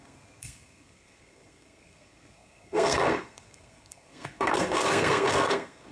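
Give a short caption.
Metal folding pocket knives being handled.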